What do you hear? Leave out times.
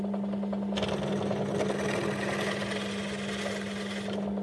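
Table saw cutting birch plywood.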